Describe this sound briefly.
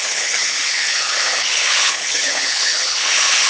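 Belt grinder running with a rusty steel knife blade pressed against its abrasive belt, grinding the rust away.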